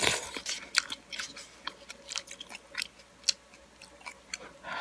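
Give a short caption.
Close-miked chewing of instant miso ramen noodles: wet mouth sounds and small irregular clicks.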